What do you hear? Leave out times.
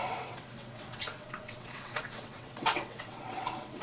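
Close-miked eating of a fried chicken sandwich.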